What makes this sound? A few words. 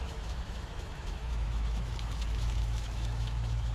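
foam sprayer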